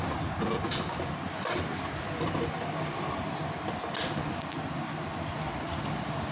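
Light plastic clicks from a toy kitchen set being handled, with two sharper clicks about two and a half seconds apart over faint steady background noise.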